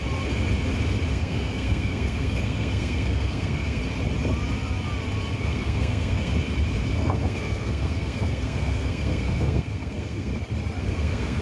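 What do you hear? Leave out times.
Passenger train running across a long river bridge, heard from on board: a steady low rumble of wheels and carriages with a constant high whine, and wind buffeting the microphone.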